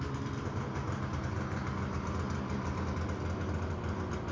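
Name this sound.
snowmobile engine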